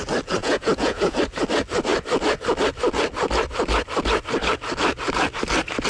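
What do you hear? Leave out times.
Corona RazorTooth folding hand saw cutting through a dead pine log for firewood, with quick back-and-forth strokes.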